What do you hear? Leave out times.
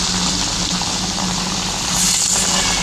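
Freshly dropped vadas of chana dal and banana blossom batter deep-frying in hot oil.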